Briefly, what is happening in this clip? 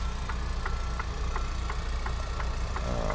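Freightliner semi truck's diesel engine idling, heard from inside the cab.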